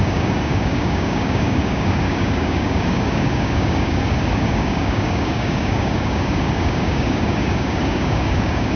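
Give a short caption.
Fast mountain river running over boulder rapids: a steady, unbroken rush of white water.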